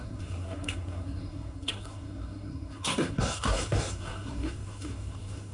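A person eating: faint chewing and mouth clicks, then a quick series of hard puffs of breath blown out through pursed lips around the middle, over a steady low hum.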